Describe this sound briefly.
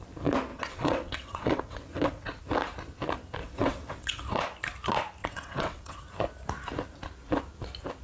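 A thick slate pencil being bitten and chewed.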